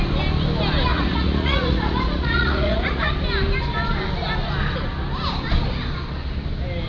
瑞穗村, Rueisuei Township - small Town
small Town, Traffic Sound, Children, Next to the Market
Hualien County, Taiwan